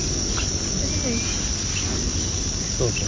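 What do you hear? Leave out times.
Insects chirring in a steady, unbroken high-pitched drone over a low rumble.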